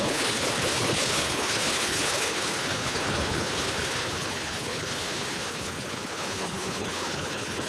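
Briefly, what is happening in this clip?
Ocean surf surging and breaking in a narrow chasm between layered limestone stacks.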